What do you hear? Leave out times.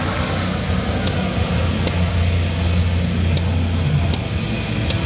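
Propeller engine of an MXS aerobatic plane heard at a distance.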